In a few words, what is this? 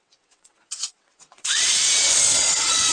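angle grinder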